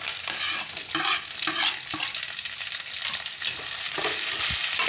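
Sliced onions sizzling in hot mustard oil in a pan while they are stirred, with a spatula scraping the pan several times.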